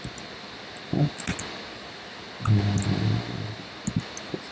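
Scattered, faint clicks of computer keyboard keys and a mouse while code is typed and edited, the sharpest click about one and a half seconds in.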